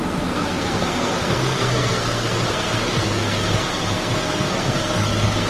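An engine running steadily at a low idle, a low hum that swells in and out from about a second in.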